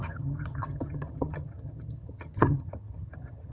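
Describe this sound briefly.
Close-miked chewing and wet mouth sounds of someone eating chicken by hand, with many small smacks and clicks as the meat is pulled from the bone and chewed.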